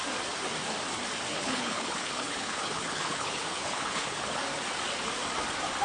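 Steady rushing of running water, with faint indistinct voices in the background and a brief tap near the end.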